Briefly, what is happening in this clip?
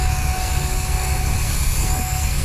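Blade 180 CFX electric RC helicopter flying at a distance: a thin, steady whine from its motor and rotor that wavers a little in pitch as it manoeuvres, over a louder steady low rumble.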